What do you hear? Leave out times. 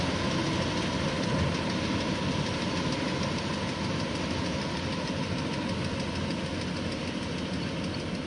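Kubota DC-105X tracked rice combine harvester's diesel engine and threshing machinery running steadily while it harvests, with a constant low drone that grows gradually fainter as the machine moves away.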